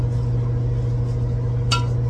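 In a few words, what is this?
frying pan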